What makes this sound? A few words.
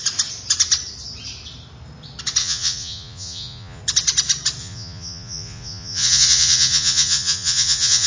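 sparrow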